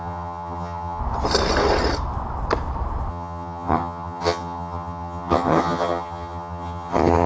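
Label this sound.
skateboard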